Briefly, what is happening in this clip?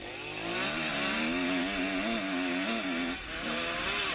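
Dirt bike engine revving up and down as the rider accelerates and shifts along a motocross track, heard from a helmet-mounted camera. It grows louder.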